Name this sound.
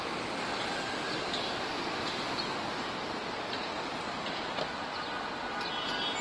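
street traffic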